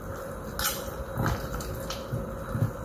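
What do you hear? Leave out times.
Knife and fork carving a roast chicken on a wooden cutting board: irregular clicks, taps and low knocks of the blade and tines against the board and bones, with soft squishing of the meat.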